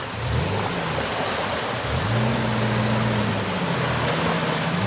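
Suzuki Jimny's engine revving as the 4x4 wades through a shallow river, its pitch climbing about half a second in and again around two seconds, holding, then dipping and rising once more near the end. Water rushes and splashes around the wheels and the bow wave.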